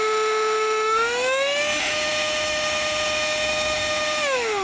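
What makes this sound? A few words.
handheld vacuum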